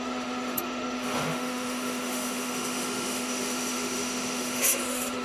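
Manual milling machine's spindle running steadily while a drill bit is fed down into a metal plate, drilling a hole. A sharp click about a second in and a short high burst about five seconds in.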